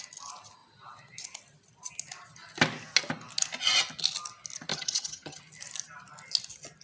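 Hard-boiled egg shell being cracked and peeled off by hand: small irregular crackles and tearing of shell and membrane, busiest around the middle.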